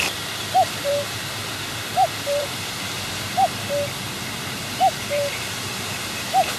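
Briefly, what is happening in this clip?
A bird calling in the distance.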